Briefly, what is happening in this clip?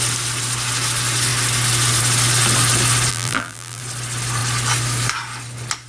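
Shrimp and vegetables sizzling in a hot steel pan as coconut milk is poured in and stirred with a metal slotted spoon.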